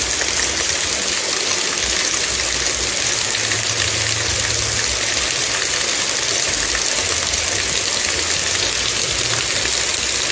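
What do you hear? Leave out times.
Water spilling over a small stepped concrete weir into a shallow stream, a steady rushing sound.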